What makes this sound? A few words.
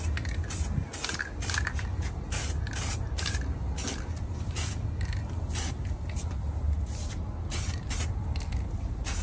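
spray can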